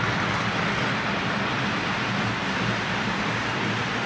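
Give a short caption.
O gauge toy trains rolling on three-rail track.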